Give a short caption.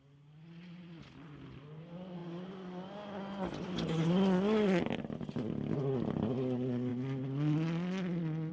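M-Sport Ford Fiesta Rally2's turbocharged 1.6-litre three-cylinder engine at full throttle on gravel, its pitch rising and falling over and over through throttle lifts and gear changes as the car approaches and passes.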